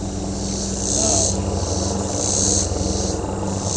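A chorus of insects buzzing high-pitched in swelling waves about once a second, over the low steady drone of a helicopter flying over.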